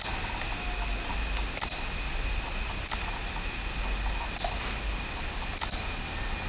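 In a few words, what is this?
computer mouse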